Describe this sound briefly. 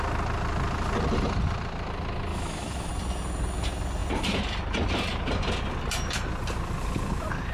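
Tractor engine running steadily.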